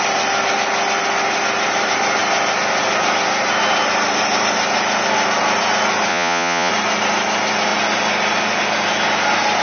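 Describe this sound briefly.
Wood-Mizer sawmill's band saw cutting through a log, driven by its Kubota diesel engine: a loud, steady run.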